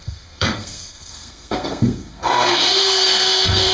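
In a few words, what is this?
drill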